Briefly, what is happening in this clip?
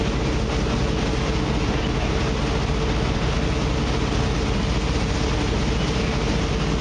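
Fire apparatus engines and pumps running at a fire scene: a loud, constant drone with a steady hum.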